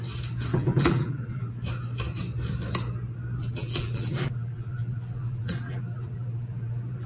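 Kitchen knife cutting through watermelon rind and scraping against a plate, in several short crisp runs, with a sharp click about five and a half seconds in. A steady low hum runs underneath.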